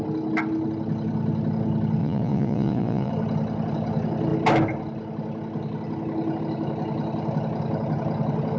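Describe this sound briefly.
Front-load garbage truck engine idling steadily, with three sharp knocks.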